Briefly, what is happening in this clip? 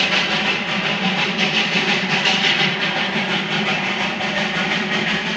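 Darjeeling Himalayan Railway steam locomotive working, its exhaust chuffing in rapid, regular beats over a steady steam hiss.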